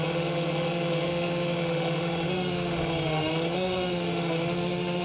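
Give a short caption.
F450 quadcopter's brushless motors and propellers whining steadily, heard from a camera mounted on the frame.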